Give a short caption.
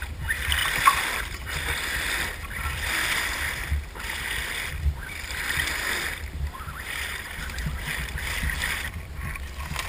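Axial SCX10 scale RC crawler driving through shallow creek water: its electric motor and gear drive whine while the tyres churn and splash the water, with scattered knocks and splashes throughout over a low rumble.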